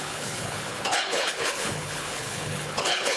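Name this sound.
multihead weigher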